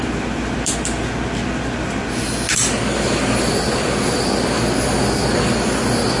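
Small handheld electric mini blower starting up about two and a half seconds in, after a couple of sharp clicks, then running with a steady whir and a faint high whine.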